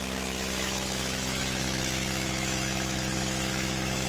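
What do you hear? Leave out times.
Diesel tractor engines running hard under load in a tug-of-war pull.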